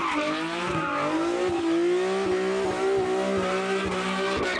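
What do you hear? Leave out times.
A car doing donuts: the engine held at high revs, its pitch wavering up and down as the throttle is worked, over the screech of spinning, smoking tyres.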